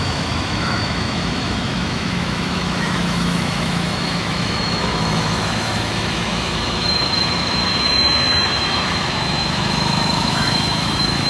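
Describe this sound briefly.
Boeing 747 freighter's jet engines running at taxi power as the aircraft turns on the runway: a steady rumble with a high, steady whine.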